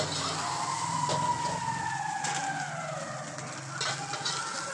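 Chicken fried rice sizzling in a wok as a metal ladle stirs it, with sharp ladle knocks against the pan about three times. A steady low hum lies underneath, and a slowly falling tone sounds in the background partway through.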